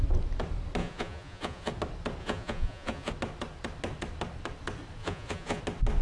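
Chalk tapping and clicking against a blackboard as characters are written, several sharp taps a second. A low thump sounds at the start and a louder one near the end.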